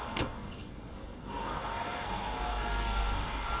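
A ruler and pencil handled on drafting paper on a tabletop, with one light tap about half a second in. From about one and a half seconds in, a low rumble and rustle come in close to the microphone as the drafter leans over the pattern.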